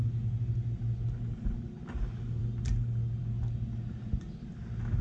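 A steady low hum, dipping briefly a few times, with a few faint light clicks as the carburetor bank is handled.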